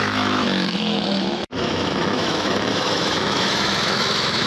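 Vintage motorcycle engines passing close by. The first one's note falls away in the first second, then an abrupt cut leads to another old single-track machine's engine running with rapid, even firing beats.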